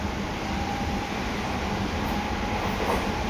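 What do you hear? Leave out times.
Seibu 6000 series electric train with Hitachi GTO inverter drive running at speed, heard inside the car: a steady rumble of wheels and traction motors, with faint steady tones above it.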